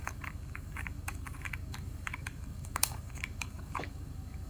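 Scattered light clicks and ticks of hands opening the plastic cap of a small e-liquid bottle, with two sharper clicks, one right at the start and one about two and a half seconds in.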